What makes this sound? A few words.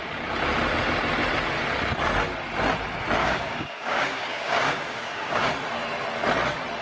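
trike engine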